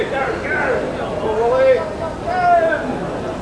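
Speech: voices talking, the words not made out.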